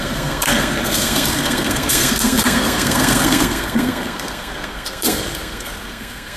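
Steady low machine hum with a few sharp clicks and taps as woven polypropylene bag fabric is handled and set under the presser foot of a heavy-duty big bag sewing machine, before it starts to stitch. The hum drops a little about halfway through.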